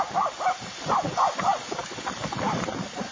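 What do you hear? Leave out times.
Dogs barking over and over, in clusters of a few barks with short pauses between.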